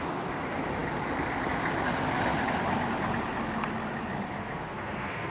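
Steady street noise with a motor vehicle engine running nearby, a low hum under a constant hiss.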